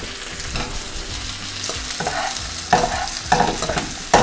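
Chorizo strips, onions and green chillies sizzling in a non-stick frying pan while being stirred with a spatula, which scrapes against the pan in several louder strokes.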